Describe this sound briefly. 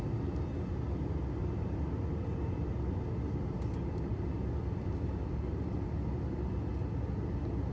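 Cabin noise inside an Airbus A320-214 in flight: a steady, loud rush of airflow and CFM56 engine noise.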